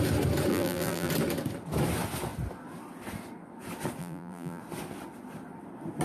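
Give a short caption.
Sewing machine stitching a sleeve seam in two runs.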